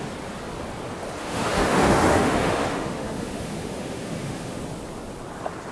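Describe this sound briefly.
Ocean surf: a steady wash of waves.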